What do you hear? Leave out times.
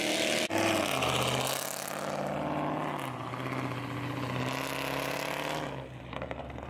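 Several car engines revving and accelerating, heard as a string of short clips with abrupt cuts, the engine pitch rising and falling in each.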